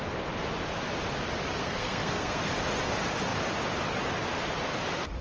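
Small waves washing onto a sandy beach, a steady even hiss that cuts off abruptly about four and a half seconds in. After it comes a low wind rumble on the microphone.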